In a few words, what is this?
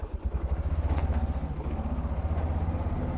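motorcycle engine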